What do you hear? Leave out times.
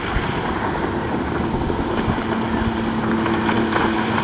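The Yamaha 40 hp four-stroke outboard on a 12-foot rigid inflatable runs at speed past the listener with a steady hum.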